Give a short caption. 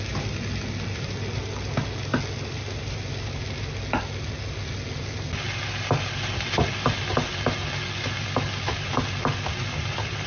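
Steady sizzle of food frying in a pan.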